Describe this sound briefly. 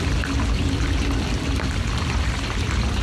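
Steady rain falling, an even hiss with occasional sharper ticks of single drops landing.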